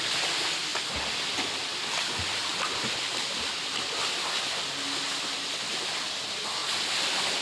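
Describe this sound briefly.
Steady rush of running, splashing water.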